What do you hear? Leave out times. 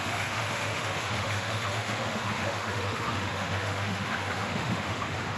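A mountain stream rushing beneath a metal grating walkway in a narrow rock gorge.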